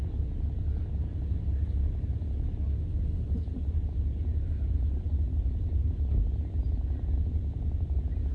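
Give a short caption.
Car driving along city streets.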